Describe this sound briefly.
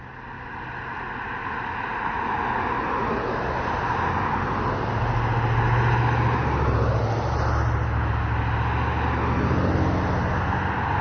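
Road traffic passing close by: several vehicles go by one after another.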